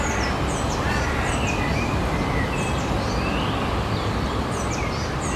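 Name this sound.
birds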